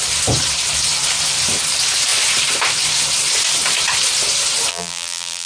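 Food sizzling in a hot frying pan: a steady frying hiss with a few sharp crackling pops around the middle.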